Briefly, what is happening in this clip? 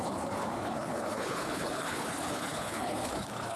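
Heavy lorries with open exhaust pipes driving past close by one after another, their engine notes loud and overlapping.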